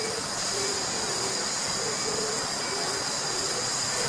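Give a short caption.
A chorus of insects singing outdoors.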